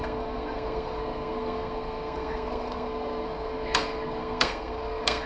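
Hand trigger sprayer squirted three times in quick, even succession, about two-thirds of a second apart, starting about four seconds in, over a steady machine hum with a constant tone.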